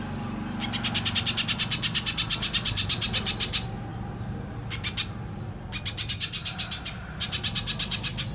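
Little spiderhunter calling: fast runs of high-pitched chipping notes, about ten a second, first a long run of some three seconds, then a brief burst and two shorter runs. A steady low hum lies underneath.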